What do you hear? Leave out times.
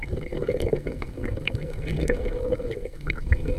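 Water sloshing and bubbling as a spearfisher moves through the sea.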